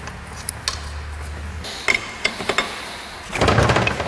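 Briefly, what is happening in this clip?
Workshop handling sounds: several sharp metal clicks and clinks of small transmission fittings and tools being picked up and set down.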